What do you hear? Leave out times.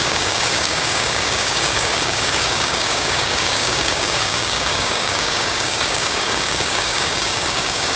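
Steady rain falling on wet pavement and pattering on an umbrella overhead, an even hiss with a few sharper drop taps.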